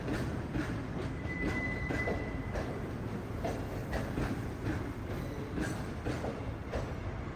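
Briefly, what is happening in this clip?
Train of new subway cars riding on temporary bogies rolling past, the wheels knocking and clattering over rail joints and points.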